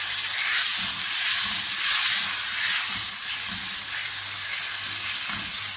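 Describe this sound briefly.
Meat and spices frying in oil in a nonstick wok, with a steady sizzling hiss, while a spatula stirs and turns the pieces in repeated soft scraping strokes.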